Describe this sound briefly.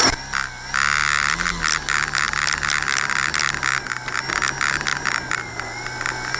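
Electric motor and propeller of an E-flite Pitts model biplane, heard from a camera on board.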